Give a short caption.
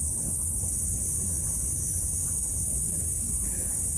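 Steady high-pitched insect chorus from the forest.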